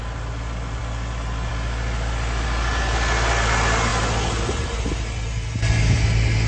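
Compact cab tractor with a front snow-plow blade driving past close by. Its engine runs with a steady low hum that grows louder as it approaches and passes about halfway through.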